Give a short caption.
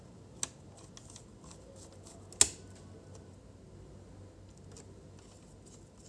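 Scattered small clicks and taps of a precision screwdriver and the plastic and metal parts of a laptop being handled during disassembly, over a steady low hum.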